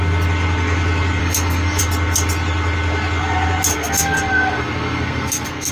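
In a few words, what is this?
scissors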